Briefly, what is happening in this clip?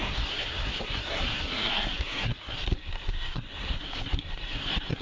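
Wind buffeting the microphone: a loud, steady low rumble and rush with no break.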